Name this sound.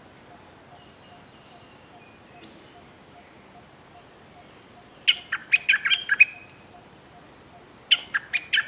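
bulbul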